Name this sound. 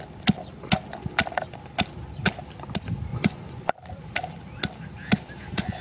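mortar and pestle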